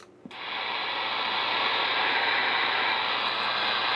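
Steady static hiss from an RCI-2980WX 11-meter CB radio's speaker between transmissions. It comes on suddenly about half a second in and cuts off near the end.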